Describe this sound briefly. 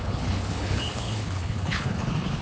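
Road traffic passing close.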